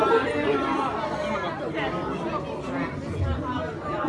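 Several people talking at once, voices chattering in a room.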